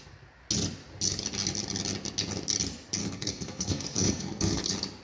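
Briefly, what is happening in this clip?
A burning high-voltage cable arcing: a loud crackling buzz that comes in short bursts.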